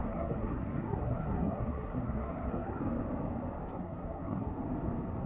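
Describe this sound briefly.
Cessna Citation Mustang's twin Pratt & Whitney PW615F turbofans at takeoff power.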